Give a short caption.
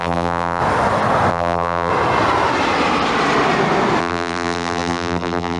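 Jet engines of a British Airways Airbus A319 on final approach, passing low overhead, mixed with gusty storm wind buffeting the microphone. A faint whine glides downward late on as the jet goes past.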